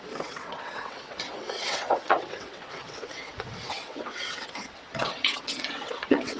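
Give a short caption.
Scattered light knocks and clicks of shoes and hands on a wheel loader's metal ladder steps and handrails as someone climbs up to the cab, with faint voices and a faint steady hum underneath.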